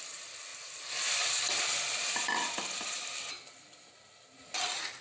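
Marinated mutton sizzling in hot oil in a pressure cooker while a metal ladle stirs and scrapes it, with a few sharp clinks of the ladle on the pot. The sizzle drops away for about a second near the end, then briefly returns.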